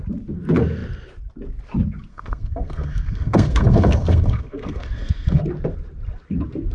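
Water lapping against the hull of a drifting fishing boat with its motor off, with wind rumble and irregular knocks and clatter.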